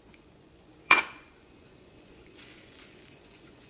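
A single sharp clink with a short ring, about a second in, from a utensil striking a pan or container, then faint swishing as a silicone spatula stirs seasoned water in a stainless steel pan.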